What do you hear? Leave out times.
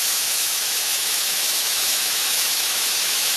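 Water hitting a hot skillet of rice toasted in oil and butter, sizzling and boiling hard in a loud steady hiss that eases slightly over time.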